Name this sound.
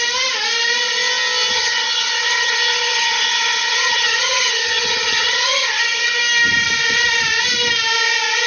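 drone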